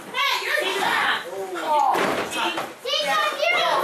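Children's voices shouting and chattering over one another, several high voices at once, with no break.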